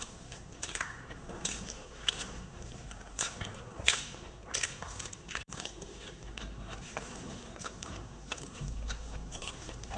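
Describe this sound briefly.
Close-miked eating sounds of luchi (deep-fried puffed bread) with spicy potato curry.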